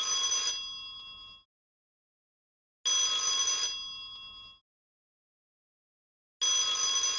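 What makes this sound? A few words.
telephone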